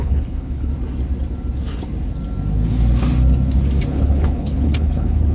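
Steady low hum of a car's engine or climate fan heard inside the cabin, with soft clicks and smacks of chewing food.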